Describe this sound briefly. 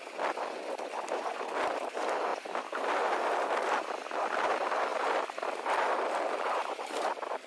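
2015 Intense Tracer T275c mountain bike riding down a dry, rocky dirt singletrack, heard from a chest-mounted action camera: a steady rush of tyre and wind noise with frequent clicks and rattles from the bike over rocks.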